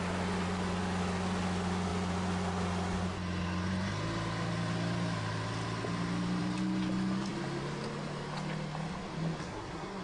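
Lamborghini Sián FKP 37's V12 engine idling steadily. About three seconds in, the sound changes to the engine pulling away at low revs, its pitch rising gently, with a few faint ticks.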